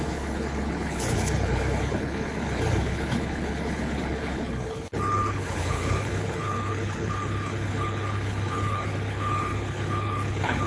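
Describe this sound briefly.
Telehandler's diesel engine running steadily as it lifts and carries a heavy load.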